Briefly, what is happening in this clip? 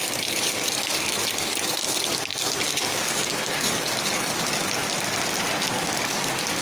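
Steady rain falling: an even hiss with a dense patter of drops.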